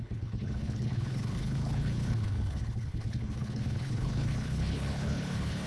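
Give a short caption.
Motorcycle engine running loudly close to the microphone, turning the rear wheel on its freshly shortened and tensioned chain.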